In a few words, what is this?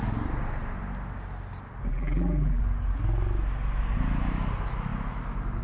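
car traffic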